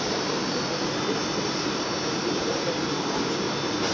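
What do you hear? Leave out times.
Steady rushing hum of kitchen fans running.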